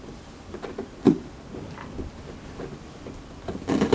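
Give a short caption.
A long cardboard shipping box being handled and opened: scattered knocks and scrapes of cardboard.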